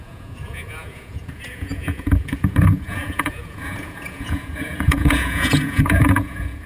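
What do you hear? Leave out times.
Indoor futsal play heard from a camera worn by a player on the court: irregular sharp knocks of the ball being kicked and of footfalls and jolts on the camera, loudest in a few clusters, over a low steady background and players' calls.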